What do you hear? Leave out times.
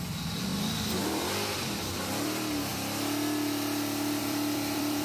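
Naturally aspirated engine of a fox-body Mustang drag car revving during a burnout to heat its rear tyres before a race.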